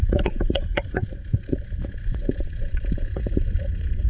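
Underwater sound picked up by a diver's camera as he swims: a steady low rush of water over the housing, with many scattered sharp clicks and crackles.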